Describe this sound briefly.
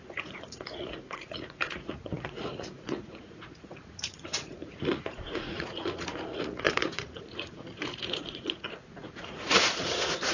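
Someone chewing and biting into crispy fried chicken wings, with scattered faint crunches.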